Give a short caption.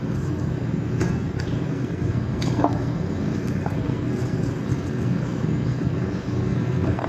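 Cut potato pieces being washed by hand in water in a steel plate: small splashes and scattered light clinks of potato against the metal, over a steady low hum.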